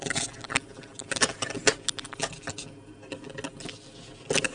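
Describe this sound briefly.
Handling noise from a webcam being turned and repositioned over sheets of drawing paper: irregular clicks, taps and light rustles.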